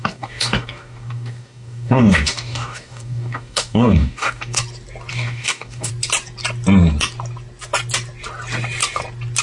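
Close-up chewing and wet lip-smacking on rib meat, with sharp mouth clicks all through and three short hummed "mm"s of enjoyment, over a faint steady low hum.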